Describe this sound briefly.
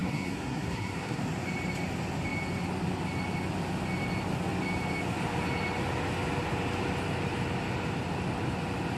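Fieldking tracked multi-crop combine harvester running steadily while cutting paddy rice, a constant loud drone with a steady whine.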